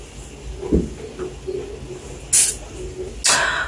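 Mostly quiet room with a faint low thump about a second in, then two short soft hissing sounds about a second apart near the end, the second a little longer: a damp face cloth rubbing against the face and a breath as it is lowered.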